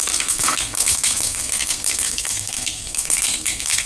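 Mustard seeds spluttering and popping in hot oil in a kadai: a dense, irregular run of sharp crackles.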